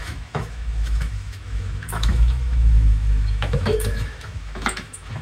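Scattered light clicks and taps of a kitten batting a small toy across a vinyl floor, over a low rumble that swells in the middle and fades again.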